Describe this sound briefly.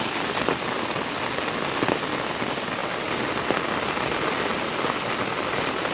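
Heavy rain falling steadily onto a flooded street: an even hiss of drops striking standing water.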